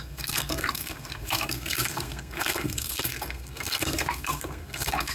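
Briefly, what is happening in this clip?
Hands squishing slime in a glass bowl. First, clear slime full of foam beads gives dense sticky crackling and clicking.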